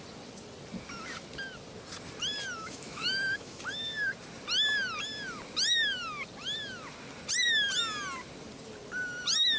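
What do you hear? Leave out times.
Newborn kittens mewing over and over.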